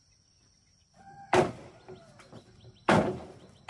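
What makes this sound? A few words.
bamboo knocking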